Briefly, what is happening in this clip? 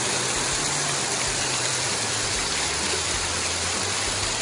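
Waterfall and creek water rushing steadily down rock cascades.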